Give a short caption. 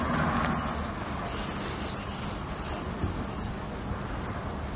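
High-pitched animal chirping.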